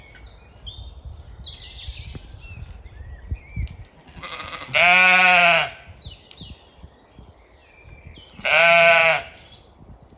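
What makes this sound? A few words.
sheep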